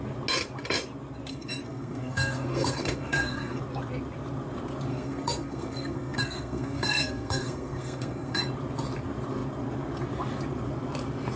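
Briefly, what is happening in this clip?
Metal cutlery clinking and scraping against a glass bowl, in irregular sharp clinks, some ringing briefly, over a steady low hum.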